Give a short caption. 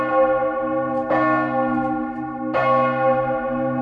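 A great church bell swung in full peal at a high swing angle, heard close up from inside the belfry. Its clapper strikes in a steady, even rhythm, each stroke ringing out over a low hum that sounds on without a break between strokes.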